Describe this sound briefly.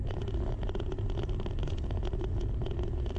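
Steady wind rumble on the microphone, with rolling noise from travelling along a paved trail.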